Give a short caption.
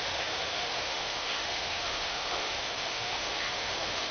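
Steady rain falling: an even hiss with scattered individual drops ticking through it.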